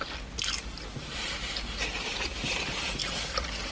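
Someone chewing a mouthful of salad and rice from a burrito bowl, with small wet mouth clicks, quiet over a low steady rumble.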